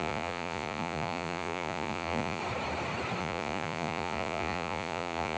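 Water rushing over a rocky ledge in a stream in spate: a loud, steady rush of white water.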